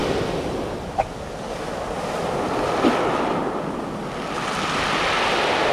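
Sea surf breaking and washing over a shingle beach of rounded pebbles, swelling and easing in a steady rush, with wind buffeting the microphone. Two brief, sharper sounds stand out, about a second in and again about three seconds in.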